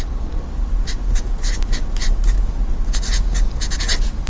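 Marker pen writing a short label by hand: a quick run of short, separate strokes.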